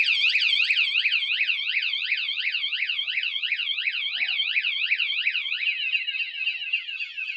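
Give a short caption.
KCMYTONER vibration-sensing bike alarm going off, set off by the bicycle being moved.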